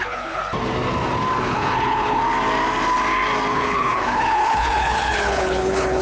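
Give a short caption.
Drift cars' engines revving up and down hard while their rear tyres spin, skid and squeal.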